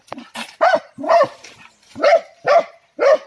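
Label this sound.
dog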